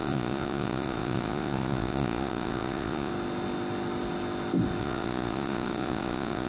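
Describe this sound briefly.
Steady electric hum of a pedestal fan's motor running, with a few brief knocks from handling.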